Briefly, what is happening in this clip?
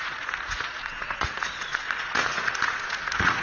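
New Year's fireworks and firecrackers going off all over a city: a dense, continuous crackle of pops and bangs, with a few whistles sliding down in pitch.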